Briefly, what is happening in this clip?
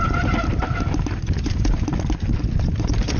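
Mountain bike rattling down a rocky trail: tyres crunching over stones and the bike clattering with many quick knocks, over a steady rumble of wind on the microphone.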